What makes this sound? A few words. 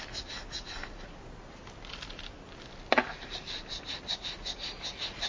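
rubbing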